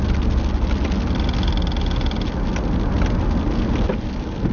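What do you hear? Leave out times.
A car driving in rain, heard from inside the cabin: steady low road and engine rumble, with scattered raindrops ticking on the windshield.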